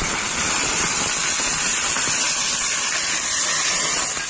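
Hot tempering oil with mustard seeds, dried red chillies and curry leaves sizzling in a small tadka pan as peanut chutney is spooned into it. A steady hiss that eases a little near the end.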